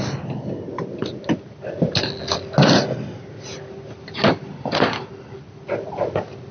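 Footsteps on a stage floor: a few irregular, separate steps with faint rustling between them.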